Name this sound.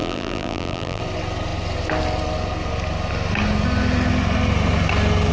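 vehicle engine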